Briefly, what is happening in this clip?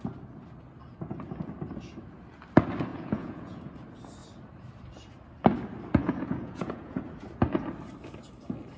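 Fireworks going off: irregular sharp bangs.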